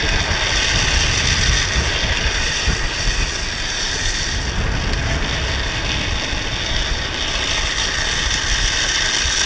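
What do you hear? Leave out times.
Drift trike riding on asphalt: a steady rattling, scraping roll of its hard rear wheels with a low rumble.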